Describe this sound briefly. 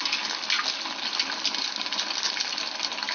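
Rice fritters deep-frying on a low flame in hot oil in a steel pan: a steady sizzle with light crackling.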